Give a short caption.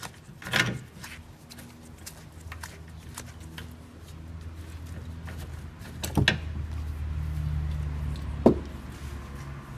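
Scattered metallic clinks and knocks, about eight with pauses between, from a socket wrench on the bolts of a Land Rover Discovery 3's propeller shaft centre bearing as it is unbolted.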